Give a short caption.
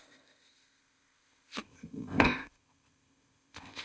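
Moulding sand being worked in a sand-casting flask: a steel bar scraped across the flask top to strike off the sand, a sharp knock.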